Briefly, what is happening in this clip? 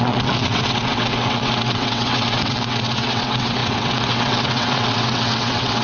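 Arc welding on thick steel plate: two long runs of steady hiss with a low hum from the welder.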